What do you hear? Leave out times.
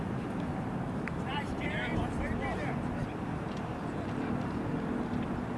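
Distant shouts and calls from rugby players and sidelines around a scrum.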